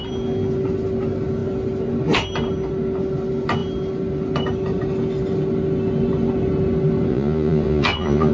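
Hammer strikes on red-hot iron over an anvil while an iron bar is forged into a ring: five or six sharp metallic blows, irregularly spaced, the loudest about two seconds in. Underneath runs a steady mechanical hum with a constant tone.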